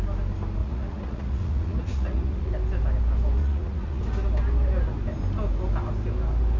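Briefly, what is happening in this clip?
Cabin sound of a moving KMB ASU-class double-decker bus: deep engine and drivetrain rumble with a steady whine, and passengers' voices over it.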